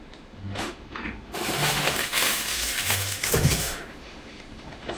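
Plastic packaging rustling and crinkling as parts are dug out of a cardboard box: a few short rustles about a second in, then a dense, crackly rustle that dies away after about four seconds.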